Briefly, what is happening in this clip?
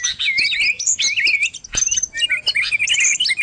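A noisy chorus of many small songbirds chirping and trilling over one another with hardly a break. It is a mixed bird-lure recording (suara pikat burung ribut) used to draw in wild birds.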